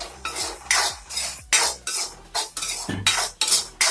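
A steel spoon scraping and stirring thick masala around a metal kadai, in quick, rhythmic strokes of metal on metal, about two to three a second.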